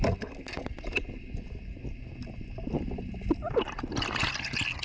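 Underwater sound picked up by a camera in its housing: a muffled steady water hiss with scattered clicks and knocks, and a busier stretch of gurgling and rattling about four seconds in.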